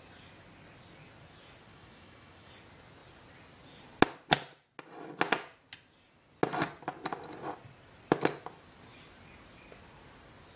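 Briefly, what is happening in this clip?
Facom tools and their plastic case being handled.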